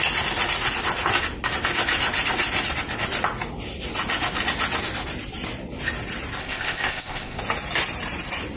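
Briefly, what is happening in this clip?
A stiff brush and a metal tool scrubbing and scraping caked dirt off a bicycle's bottom bracket shell and cup.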